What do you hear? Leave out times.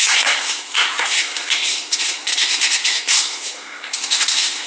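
Hands working a stiff kydex sheath: repeated plastic scrapes, rubs and small clicks at an uneven pace.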